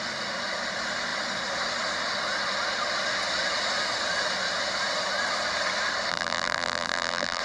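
Steady outdoor background noise from a parked car's open window, heard through a phone's small speaker, thin and without bass; no gunshots stand out.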